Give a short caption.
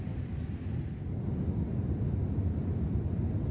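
Steady low rushing cabin noise of a Boeing 787-8 airliner in cruise flight, its character shifting slightly a few times.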